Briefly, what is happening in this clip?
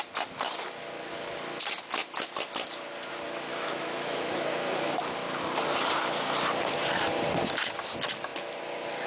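Pneumatic coil roofing nailers firing nails into asphalt shingles.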